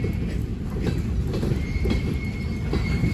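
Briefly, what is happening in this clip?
Freight cars rolling past at close range: a steady rumble of wheels on rail with constant clicking and clatter.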